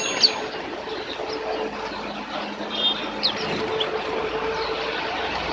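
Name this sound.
white-eye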